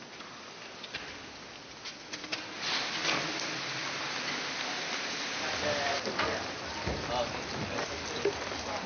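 Rain falling steadily, coming in about two and a half seconds in after a quiet start, with a few sharp ticks among the patter.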